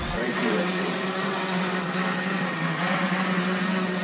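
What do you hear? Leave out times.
Small quadcopter drone's propellers whining as it spins up and flies, the motor pitch shifting a little as it is steered.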